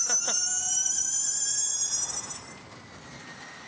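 Gen2 Formula E car's electric drivetrain whining, a high whine of several tones rising slowly as it accelerates. About two and a half seconds in it falls away to quieter track noise with a faint steady tone.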